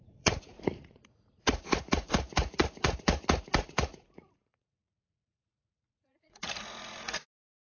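AR-style rifle firing: two single shots about half a second in, then a rapid string of about a dozen shots at roughly five a second, as firing resumes after a cleared jam.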